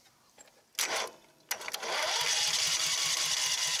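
Generator's gasoline engine turned over by its electric starter. A steady, rapid cranking starts about two seconds in, after a couple of short knocks. The engine is being cranked on a squirt of gas put into the carburetor, because the fuel isn't coming up on its own.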